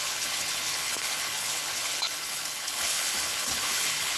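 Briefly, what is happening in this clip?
Cooked rice, squid and shrimp sizzling in a sauce in a nonstick wok as the rice is tipped in and stirred.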